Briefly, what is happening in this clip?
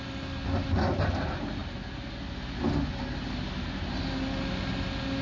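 Kobelco SK220 hydraulic excavator's diesel engine running under load while it digs.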